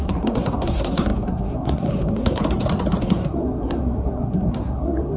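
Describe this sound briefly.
Typing on a laptop keyboard.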